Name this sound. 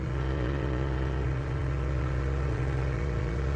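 car engine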